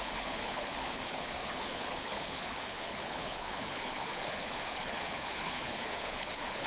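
Water rushing over rocks in a small stream: a loud, even hiss that runs without a break.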